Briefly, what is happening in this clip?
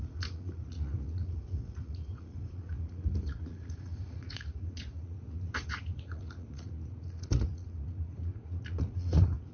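A person chewing chicken liver and gizzard adobo, eaten by hand, with many small scattered mouth clicks and taps throughout.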